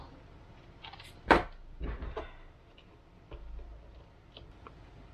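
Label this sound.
cordless drill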